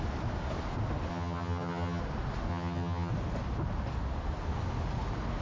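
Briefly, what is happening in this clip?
City street traffic and the low rumble of an electric scooter riding over pavement, picked up by a camera mic on the handlebars, with a few short knocks.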